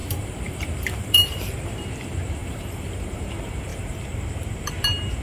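A few light clinks over a steady low background rumble, the sharpest ringing one about one and a half seconds in.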